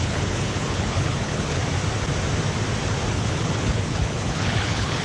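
FlowRider wave machine's thin, fast sheet of pumped water rushing steadily up and over the ride surface, heard close up as a loud, even roar of water.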